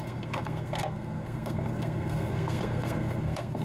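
Short plastic clicks and taps, several across a few seconds, as the spring cartridge of a Dometic manual toilet is pushed and worked onto its flush-valve shaft, not yet seating all the way. Under them runs a steady low mechanical hum.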